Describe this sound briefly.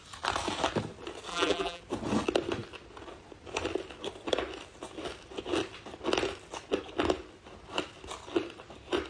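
Crushed ice being bitten and chewed: dense, irregular crunching that keeps on without a break.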